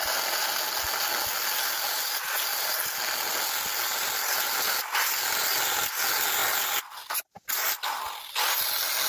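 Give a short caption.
Ryobi corded angle grinder with a cutoff wheel cutting through half-inch mild steel plate: a steady, hissing grind with a faint high whine.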